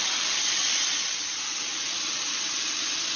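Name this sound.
band saw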